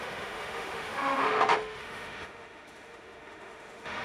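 Old Clark forklift engine running steadily, with a brief loud squeal about a second in. Near the halfway point the engine sound drops away to quieter outdoor ambience.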